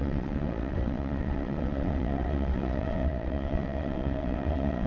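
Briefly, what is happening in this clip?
JR East 209 series electric train running, heard from on board: a steady heavy rumble of wheels on rail, with faint steady whining tones from its GTO-thyristor inverter and traction motors.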